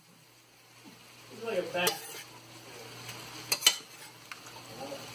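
Metal spatula and fork clinking and scraping against a stainless steel frying pan as glass noodles and vegetables are tossed, with sharp clinks about one and a half and three and a half seconds in.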